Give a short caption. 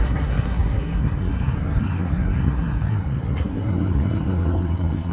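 A cat meowing a few times.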